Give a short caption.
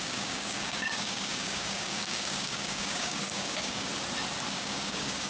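Grated-potato fritters sizzling in shallow oil in a frying pan: a steady hiss with scattered small pops and crackles.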